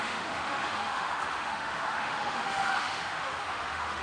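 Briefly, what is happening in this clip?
Steady noise of highway traffic going by on the road beside the shoulder.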